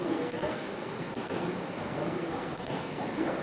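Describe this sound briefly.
Computer mouse button clicking, each click a quick press-and-release double tick.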